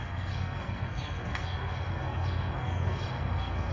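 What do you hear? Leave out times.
Backyard birds chirping with short, scattered calls over a steady low rumble.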